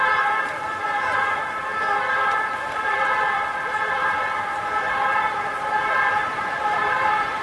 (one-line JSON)
{"title": "Bach Felippe de Roda Bridge, Barcelona Siren", "latitude": "41.42", "longitude": "2.19", "altitude": "22", "timezone": "GMT+1"}